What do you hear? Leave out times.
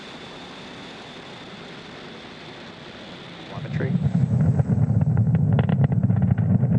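A steady hiss.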